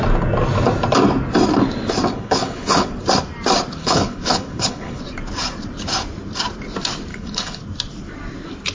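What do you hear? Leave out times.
Socket ratchet clicking as the oil filter housing cap on a Jeep Pentastar V6 is wound down and tightened.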